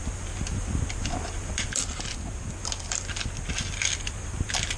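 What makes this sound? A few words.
roller chain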